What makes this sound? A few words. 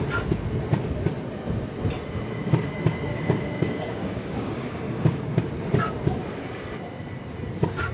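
train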